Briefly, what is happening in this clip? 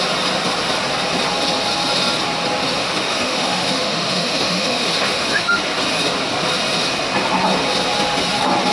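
Log band sawmill running steadily, a constant mechanical hum with faint steady whining tones.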